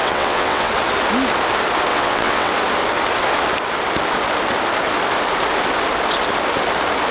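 Heavy rain pouring steadily onto a camping tarp: a loud, dense, even hiss that doesn't let up.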